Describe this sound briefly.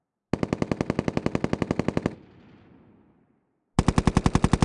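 FN FAL 7.62×51mm NATO battle rifle firing on full automatic.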